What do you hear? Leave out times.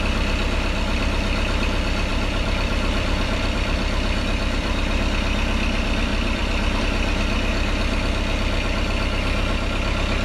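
Sumitomo S160 excavator's diesel engine running steadily at idle, heard from inside the cab.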